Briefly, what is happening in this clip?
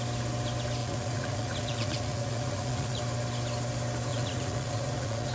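Dolphin robotic pool cleaner running underwater: a steady motor-and-pump hum, muffled by the water, with a few faint high ticks from the cleaner as it crawls along the pool floor.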